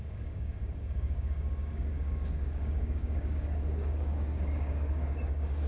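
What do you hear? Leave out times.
A GE and an EMD diesel-electric freight locomotive pass close by in turn, each with a deep, heavy engine drone. The first is loudest early on.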